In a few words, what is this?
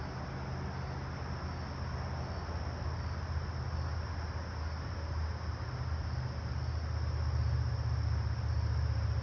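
insects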